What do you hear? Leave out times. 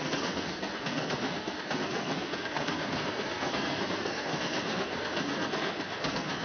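Florida East Coast Railway freight train of hopper cars rolling past close by: a steady, unbroken noise of steel wheels running on the rails.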